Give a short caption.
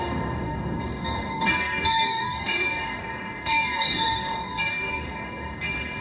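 Korean temple wind bells (pungyeong) on the eaves, their clappers swinging in the wind.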